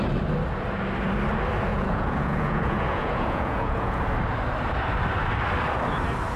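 Road traffic on a multi-lane bridge: cars passing close by with a steady rush of engines and tyres.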